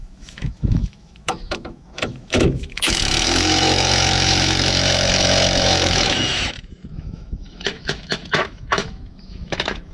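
A Milwaukee cordless impact wrench hammering in one run of about three and a half seconds, undoing the wishbone's lower arm bolt on the front suspension. Scattered short clicks and knocks come before and after it.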